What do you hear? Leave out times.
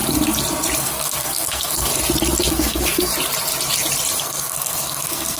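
Bathroom sink tap running, the stream splashing over a wet kitten held in hands and into the basin.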